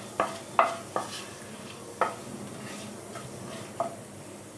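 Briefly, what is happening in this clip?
Whole cumin seeds, bay leaves and dried red chillies sizzling steadily in hot mustard oil in a kadai, while a wooden spatula stirs them.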